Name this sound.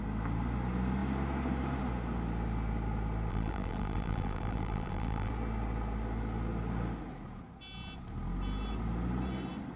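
backhoe loader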